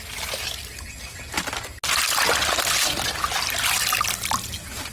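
Sliced banana flower being washed by hand in a steel basin of water: water splashing and dribbling as handfuls are squeezed and lifted out, louder from about two seconds in.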